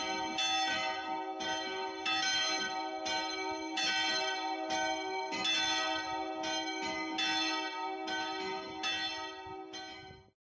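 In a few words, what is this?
church bell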